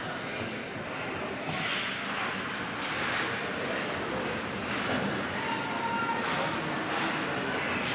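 Ice hockey rink sound during play: skate blades scraping and carving on the ice, with several swishes over a steady noise.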